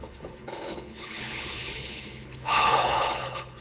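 A person's long, breathy exhale, like a sigh, about three seconds in and lasting about a second, over quiet room noise with a faint low hum.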